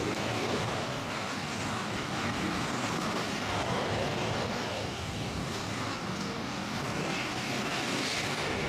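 Sea waves washing onto a pebble beach: a steady rush of surf that swells and ebbs every few seconds.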